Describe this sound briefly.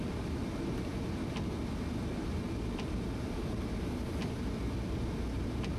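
Steady low rumble of a car's engine and tyres heard from inside the cabin while driving on a snowy highway.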